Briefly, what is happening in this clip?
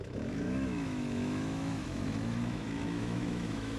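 KTM 150 XC-W two-stroke dirt bike engine running under the rider's throttle, its revs wavering up and down.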